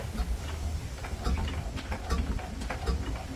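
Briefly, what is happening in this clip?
Lister JP1 single-cylinder water-cooled diesel engine catching after hand cranking and running on its own, with an even ticking clatter over a low pulsing exhaust beat.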